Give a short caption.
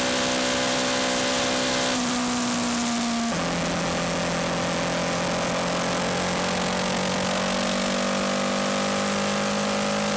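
Yamaha MT-125's single-cylinder engine running at steady revs under heavy wind and road noise.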